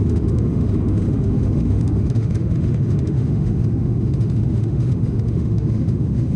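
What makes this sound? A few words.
airliner cabin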